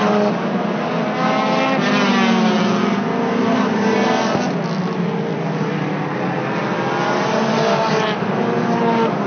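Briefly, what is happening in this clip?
A pack of Pure Stock race cars running laps on a short oval, several engines overlapping, their pitch rising and falling as the cars accelerate off the turns and lift into them.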